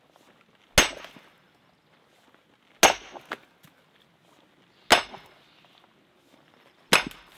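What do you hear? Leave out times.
Sledgehammer driving a steel splitting wedge into a stump.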